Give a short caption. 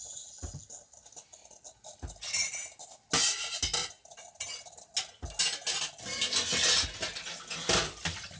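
Bosch Tassimo pod coffee machine brewing: coffee pours into a ceramic cup over a regular soft knocking from the pump.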